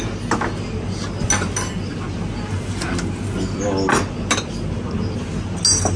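Tableware clinking at a breakfast table: a series of separate clinks of plates, cutlery and glasses, some with a short ringing. The sharpest comes about halfway through and a quick cluster near the end, over faint voices.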